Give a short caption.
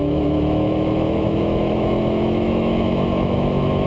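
International Harvester Scout II's engine pulling hard on a race track, heard from low on the front of the truck over a constant rush of road and wind noise.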